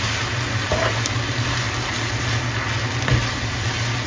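Rice, steak and pepper strips sizzling quietly in a pan on a gas stove as a spatula stirs them, with a few faint scrapes, over a steady low hum.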